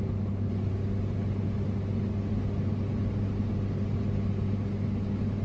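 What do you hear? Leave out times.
Renault 4's four-cylinder engine droning steadily at cruising speed, with tyre and road noise.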